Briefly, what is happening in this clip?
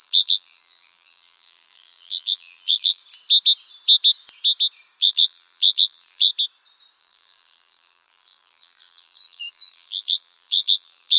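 A small bird singing.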